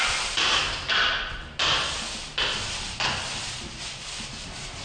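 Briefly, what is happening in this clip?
Long-handled roller being pushed back and forth through wet epoxy coating on a concrete floor.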